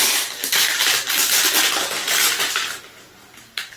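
A plastic blind-bag wrapper of a toy car crinkling and tearing as it is pulled open by hand. The crackling stops about three seconds in, and a single sharp click follows near the end.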